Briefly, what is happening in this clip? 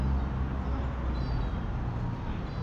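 Road traffic.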